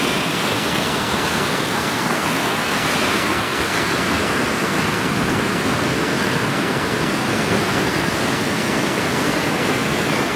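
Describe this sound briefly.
Steady rushing wash of ocean surf, an even noise with no distinct wave crashes standing out.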